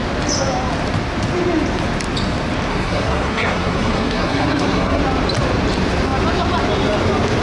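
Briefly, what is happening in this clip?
Players shouting and calling to each other during a football match, with a few sharp knocks of the ball being kicked over a steady low background hum.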